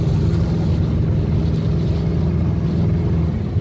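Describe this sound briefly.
Motor of a river canoe running steadily under way, with water rushing along the hull.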